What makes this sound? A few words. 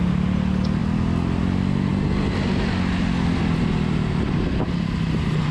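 motorcycle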